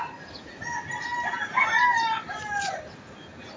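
A rooster crowing: one crow of several drawn-out notes, about two seconds long, starting about a second in.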